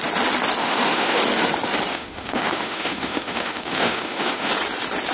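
Clear plastic and bubble-wrap parcel packaging crinkling continuously as it is handled and cut open, with a brief lull about two seconds in.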